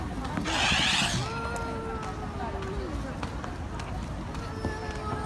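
A short rushing swish about half a second in, as a toddler slides down a yellow plastic playground slide. It is followed by a child's long, drawn-out voice calls.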